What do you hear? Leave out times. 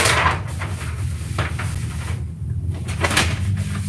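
Large sheets of sublimation paper being slid and smoothed by hand on a heat press platen: paper rustling in short bursts.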